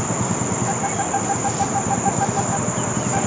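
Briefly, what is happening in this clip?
Steady, high-pitched chorus of insects, unbroken.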